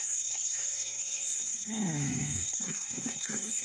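Crickets chirring steadily at night. About two seconds in, a short low call falls in pitch.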